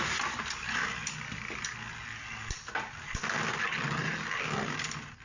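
Two Beyblade tops ripped at once from string launchers, then whirring and rattling as they spin in a plastic stadium, with a few sharp clicks of hits. The spinning noise drops away about five seconds in.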